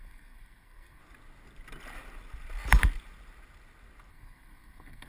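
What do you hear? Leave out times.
Rowing boat under way at a steady stroke rate.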